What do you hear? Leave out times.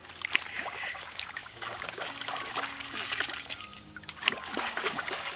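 Water splashing and trickling as a peeled papaya is dipped and rinsed by hand in shallow river water, with irregular small splashes and water running off the fruit.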